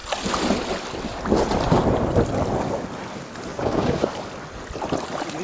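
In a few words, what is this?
kayak paddle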